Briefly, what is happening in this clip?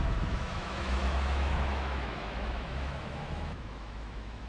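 A car passing on a wet road.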